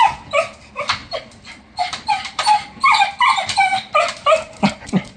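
Cocker spaniel whining: a rapid string of short, high whimpers and yips, some rising and some falling in pitch. Sharp taps run between them, the dog's paws and claws against the front-loading machine's door.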